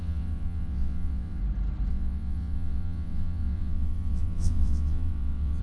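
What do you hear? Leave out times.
Car driving, heard from inside the cabin: a steady low engine and road rumble, with the engine note rising and falling a few times.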